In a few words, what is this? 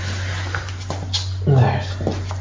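room tone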